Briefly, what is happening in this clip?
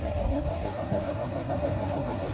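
Detroit Diesel 6V92TA two-stroke V6 diesel of a 1985 GMC RTS transit bus running steadily, with a whining tone that creeps slowly higher in pitch.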